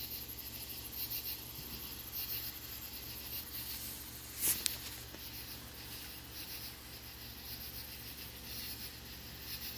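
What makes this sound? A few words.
insects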